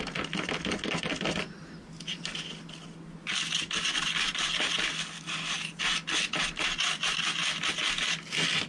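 A small paintbrush dry-brushing a textured XPS foam column: rapid scratchy strokes of the bristles over the foam, a short run at the start and a longer one from about three seconds in.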